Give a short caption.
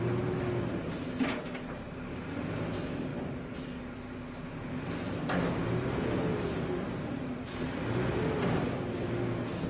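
Engine of a Mack front-loader garbage truck heard from inside the cab, revving up and down repeatedly while the hydraulics work the lift. Short sharp clanks and hisses are scattered through it.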